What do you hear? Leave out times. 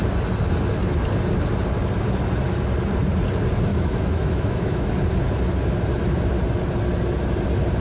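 Steady low rumble of engine and road noise heard inside a vehicle's cabin while it drives at highway speed.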